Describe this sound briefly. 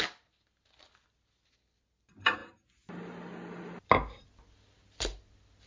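Kitchen cooking sounds in quick succession: liquid pouring, a string of sharp knocks and crunches.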